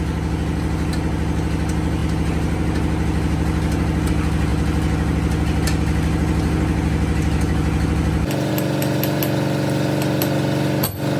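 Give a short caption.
A steady engine-like machine drone, its pitch shifting abruptly a few times.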